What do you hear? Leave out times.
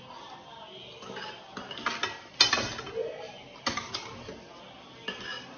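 Steel spoons clinking and scraping against stainless-steel plates and bowls during eating.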